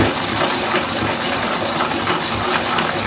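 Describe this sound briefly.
Westcott iPoint Titanium manual hand-crank pencil sharpener being cranked, its titanium-bonded cutter shaving a wooden pencil: a steady grinding run of rapid clicks.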